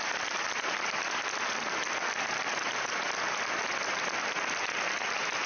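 Audience applauding steadily and densely at the end of a choral piece.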